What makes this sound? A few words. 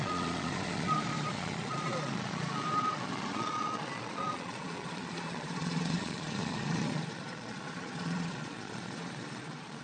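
truck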